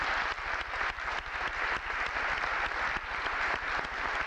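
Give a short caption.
Audience applause for a concert band, breaking out just as the band's last note ends and continuing as a steady, dense clapping.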